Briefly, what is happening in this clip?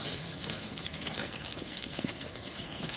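Pigs rooting and chewing among dry banana leaves, with scattered crackles and rustles.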